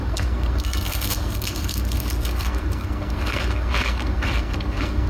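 A crisp dehydrated corn-onion cracker being bitten and chewed: a run of dry crunches and crackles, thickest about a second in and again around three and a half to four seconds in.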